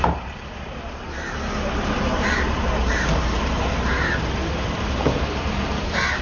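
A machete chopping fish on a thick wooden block, a few dull knocks. Birds call several times in short harsh calls over a steady low rumble.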